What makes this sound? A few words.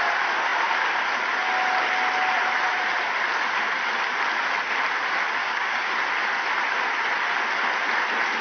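applause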